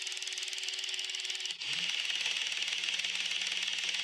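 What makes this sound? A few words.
toy motor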